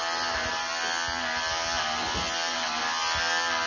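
Wahl electric pet clippers buzzing steadily as they shave through a cat's matted, pelted coat, with small swells in level as the blade works under the mats.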